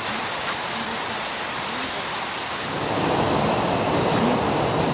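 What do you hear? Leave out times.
Cicadas droning steadily in a high, unbroken chorus.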